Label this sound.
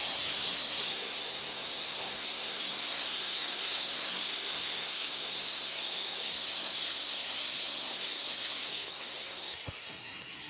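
hiss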